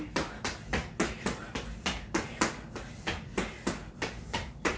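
Quick footsteps on a hard floor during agility ladder in-and-out footwork: steady, rapid foot strikes, about four a second.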